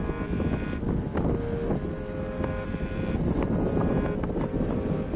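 Wind buffeting the microphone over the steady rush of choppy open sea, with a few brief knocks.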